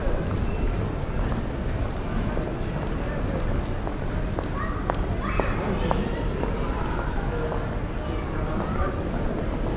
dortmund, in the city shopping zone
early afternoon - in the city shopping zone - steps on the stone pavement and voices of passing by people
soundmap nrw - social ambiences and topographic field recordings